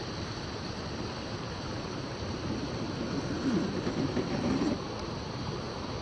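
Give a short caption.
Steady rushing of a stream and small cascades.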